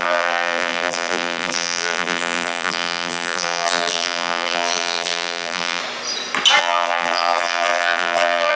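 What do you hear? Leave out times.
Basketball being dribbled and bouncing on a hardwood gym floor during a youth game, with many overlapping voices of players and spectators calling out, echoing in a large gym.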